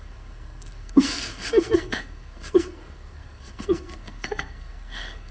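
A person chuckling quietly in short, separate bursts, about six times, each a brief falling sound.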